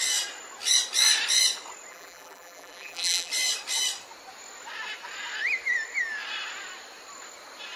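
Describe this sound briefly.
Several songbirds calling over a steady background hiss: rapid chirps, short trills and falling whistles.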